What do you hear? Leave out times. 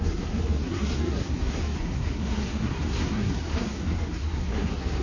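Covered hopper cars of a CSX grain train rolling past: a steady low rumble with wheels clicking over the rail joints.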